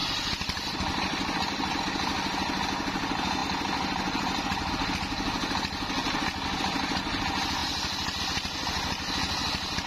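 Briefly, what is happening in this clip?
Homemade circular saw driven by a belt from a single-cylinder diesel engine, running steadily while a plank of waru wood is ripped lengthwise. The engine's rapid chugging runs under the saw blade's cutting noise, with no pauses.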